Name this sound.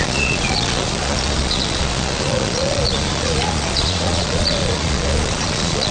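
dove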